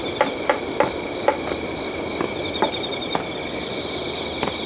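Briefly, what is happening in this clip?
Insects chirping in a faint, steady run of pulsed chirps.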